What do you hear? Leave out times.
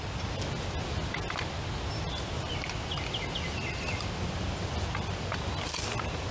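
Scattered sharp metal clicks and clinks from a red high-lift farm jack and its chain being worked at the base of a wooden fence post, about half a dozen in all.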